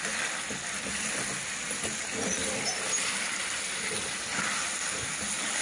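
Chicken pieces sizzling in hot oil in a steel kadhai, with a steel spoon scraping and knocking against the pan as they are stirred.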